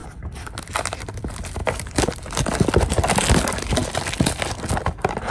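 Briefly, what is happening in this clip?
A cardboard trading-card blaster box being torn open and its packs handled. Tearing and crinkling.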